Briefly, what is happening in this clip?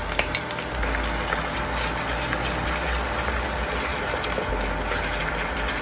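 Ground meat frying in a pan with a steady sizzle.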